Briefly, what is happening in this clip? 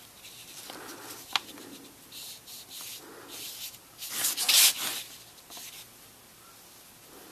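Rubbing and scuffing of a leather strap being handled on a paper-covered bench while a wool dauber wipes edge dye along its edge.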